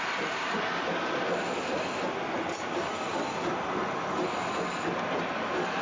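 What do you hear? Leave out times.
Narrow-gauge steam train running along the track, a steady, even noise of the wheels and cars rolling.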